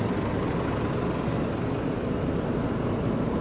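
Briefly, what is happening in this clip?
Road traffic passing close by: double-decker buses and minibuses driving past with a steady rumble of engines and tyres.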